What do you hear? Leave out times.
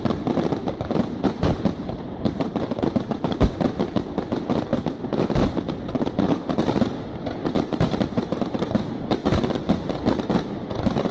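Aerial fireworks display, with many shells bursting in rapid, unbroken succession in a dense barrage of bangs.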